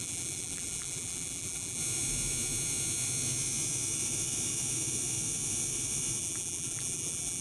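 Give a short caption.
Small water-circulating pump and ultrasonic transducer running in a plastic tank: a steady low hum with a cluster of high whining tones on top.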